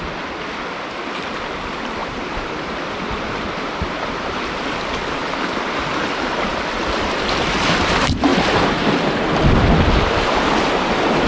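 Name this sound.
rapids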